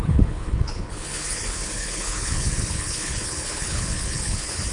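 Small electric motors of a LEGO Mindstorms robot plough running: a steady whirring hiss that starts about a second in as the robot drives off, after a few low knocks from it being handled and set down.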